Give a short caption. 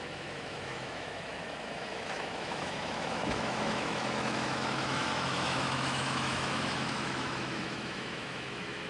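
Sasara snow-sweeper streetcar (Sapporo's Yuki 23) moving slowly over packed snow, its wheels crushing snow on the track and slipping.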